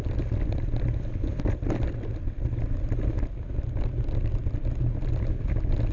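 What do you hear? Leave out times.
Heavy wind buffeting on the microphone of a camera riding on a moving mountain bike, with the tyre rolling over a dirt trail and frequent short clicks and knocks as the bike rattles over rough ground.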